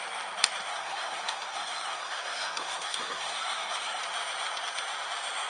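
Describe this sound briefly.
H0 scale model train running along the layout's track, heard from a camera riding on it.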